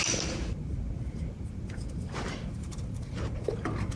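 Near quiet with a single short click just after the start, then faint, scattered rustles and taps from a gloved hand handling black ABS drain pipe fittings.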